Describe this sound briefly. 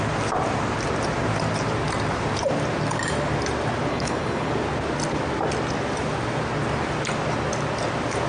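A person chewing raw yellow stingray sashimi up close: wet mouth sounds with scattered sharp little clicks, over a steady low hum.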